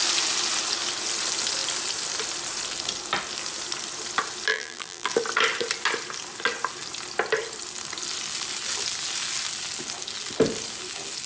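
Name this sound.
frying sauce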